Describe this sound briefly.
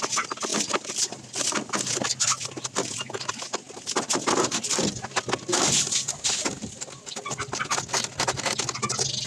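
Hand screwdriver driving screws into a plywood speaker baffle and plastic cabinet: a continuous run of irregular clicks and taps.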